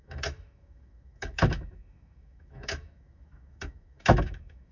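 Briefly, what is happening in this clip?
A wooden loft door being opened and shut repeatedly, about six sharp knocks and latch clicks.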